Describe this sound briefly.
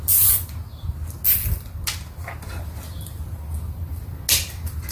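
Scattered clicks, snaps and short rustles of hand work on a submersible pump's cable connections with a hand tool.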